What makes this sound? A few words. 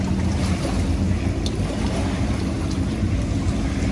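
motorboat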